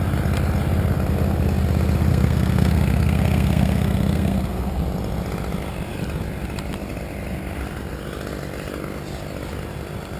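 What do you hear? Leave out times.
Husqvarna two-stroke chainsaw idling steadily with an even, unchanging engine note.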